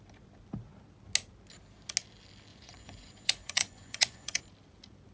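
Sharp little clicks from an opened Sony WM-EX900 cassette Walkman being handled and its button pressed, the tape mechanism clicking as it works with the tape detection switch shorted out. About seven clicks, scattered, most of them in the second half.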